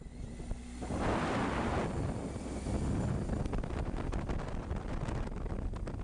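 Riding sound of a Triumph Tiger 800XC's three-cylinder engine on a dirt road, heard from a helmet-mounted camera, with heavy wind rush on the microphone that grows louder about a second in.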